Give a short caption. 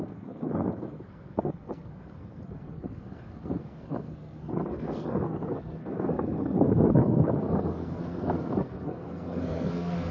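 Wind buffeting the microphone of a phone filming from a moving bicycle, coming in irregular gusts that swell and fade.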